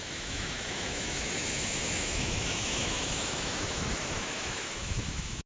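Steady sea surf washing on a beach, mixed with wind rumbling on the microphone; the sound cuts off abruptly near the end.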